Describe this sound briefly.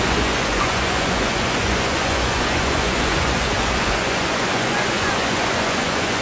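Small waterfall and the rocky cascade below it, falling water making a steady, even rushing sound.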